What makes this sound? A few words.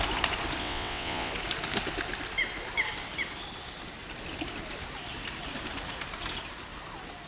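pigeon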